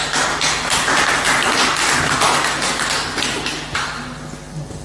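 Small audience applauding, starting just after the thank-you, with single claps standing out, and tailing off about four seconds in.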